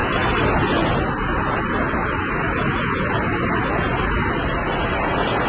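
Small sea waves breaking and washing up onto a sandy beach, a steady surf with no single loud crash.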